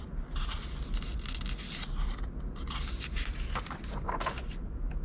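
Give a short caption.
Paper pages of a hardcover picture book being handled, turned and pressed flat by hand: a string of short paper rustles and scrapes.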